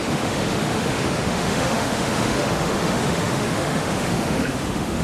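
Steady rush of sea surf washing against the rocks.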